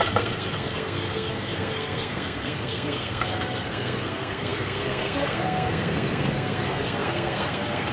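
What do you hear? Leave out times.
Small birds chirping throughout, over a low rustle of leaves as tree branches are pulled by hand. A few sharp snaps or clicks.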